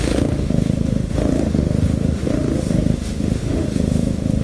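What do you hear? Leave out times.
Korean shorthair kitten purring steadily while being stroked, the purr swelling and easing with each breath.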